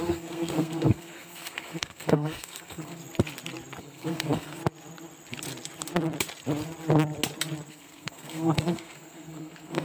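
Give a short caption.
A swarm of tawon buzzing close around the microphone from a nest that has just been taken. The hum swells and fades and bends in pitch as single insects fly past, over scattered rustles and knocks of leaves and handling.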